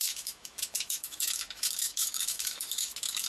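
Wooden makeup brush handles being handled, knocking and clicking against each other in a quick, irregular run of light taps and clicks.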